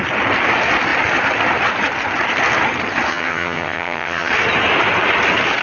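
Very heavy rain and wind beating on a camping tent, heard from inside as a steady, dense hiss.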